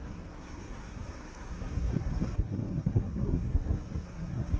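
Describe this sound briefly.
VW T6 camper van driving downhill.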